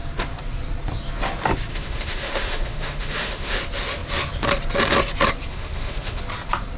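Blue paper shop towels being pulled off a roll and torn, heard as a run of short rustling, scraping strokes, thickest in the middle, with a louder stroke near the end.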